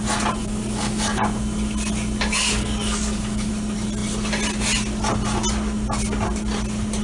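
Light kitchen clatter: scattered scrapes and taps of utensils and cookware, over a steady low hum.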